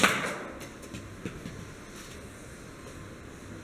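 An arrow striking a rolling disc target with one sharp thud, followed by a few lighter knocks within the next second or so.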